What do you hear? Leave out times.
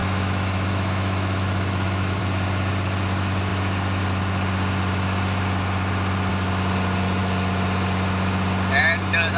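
A purse-seine fishing boat's engine running steadily while under way, with an even low drone that does not change.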